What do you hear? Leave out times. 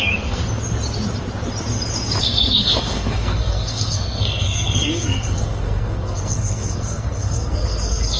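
Wild birds chirping in short repeated phrases over a steady low background hum.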